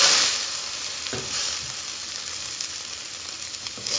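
Burger patties sizzling on a grill over open flames. The sizzle is loudest just after the start and eases off, with a brief surge about a second in.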